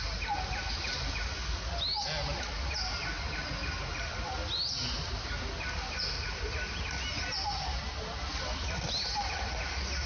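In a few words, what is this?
animal call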